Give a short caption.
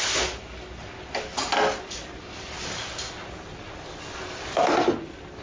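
Steel cookware on a stainless-steel gas stove.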